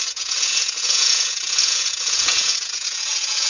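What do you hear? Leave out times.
Continuous light metallic clinking and rattling from the iron chain and rusty pipe fishing tool hung over a borewell casing.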